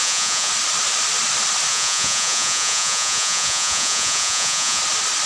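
Waterfall pouring down a rock face into a pool: a steady, even rushing noise with no breaks.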